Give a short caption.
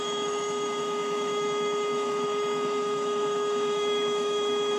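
DeWalt 20V Max cordless inflator's high-volume blower motor running with a steady whine as it fills the kayak's floor chamber. The raised pitch is the sign that the chamber is nearly full and pushing back.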